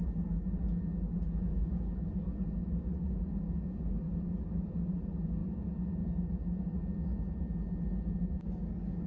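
Steady cabin noise inside an Airbus A320 taxiing after landing: a constant engine drone over a low rumble.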